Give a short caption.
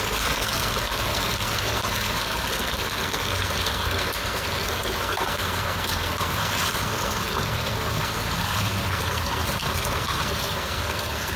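Water draining through a partly unclogged culvert, a steady trickling flow, with scattered sharp clicks and knocks.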